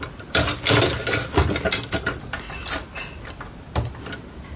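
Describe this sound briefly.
Rummaging through painting supplies in search of a thinner brush.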